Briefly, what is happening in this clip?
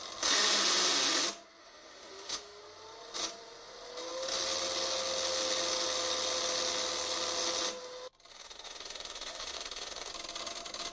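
A hand-held RC brushless motor, pressed onto the shaft of a Safir-5 turbojet as a makeshift starter, buzzing and rattling as it struggles to catch and spin the rotor. A whine rises in pitch and holds as the rotor turns faster.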